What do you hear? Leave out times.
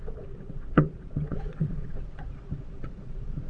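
A small aluminum fishing boat on the water: sharp knocks and clicks against the hull at irregular intervals, over a low steady rumble.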